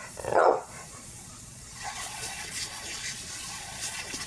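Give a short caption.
A dog barking.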